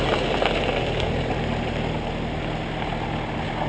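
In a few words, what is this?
motor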